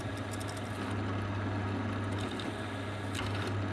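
Drill press running, its twist bit boring a hole through an aluminium strip: a steady motor hum under the noise of the bit cutting the metal.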